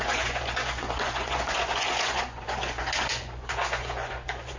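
Zipped MRE drink pouch being shaken by hand to mix water and protein powder, its packaging crinkling in rapid, irregular crackles.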